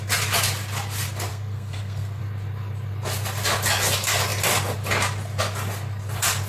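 Scattered clicks, light knocks and rustling of kitchen items being handled, in several short clusters, over a steady low hum.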